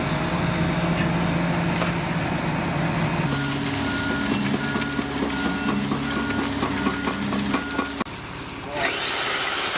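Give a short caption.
Concrete mixer truck with its engine running and its reversing alarm beeping steadily.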